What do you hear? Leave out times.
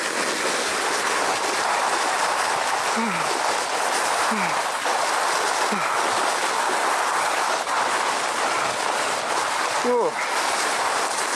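Sled runners hissing and scraping steadily over packed snow during a fast downhill ride.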